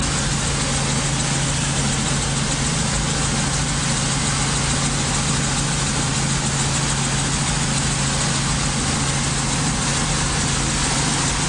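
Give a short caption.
Robinson R44 helicopter in flight, heard from inside the cabin. Its six-cylinder Lycoming piston engine and rotors make a loud, steady drone with a strong low hum under a rushing hiss.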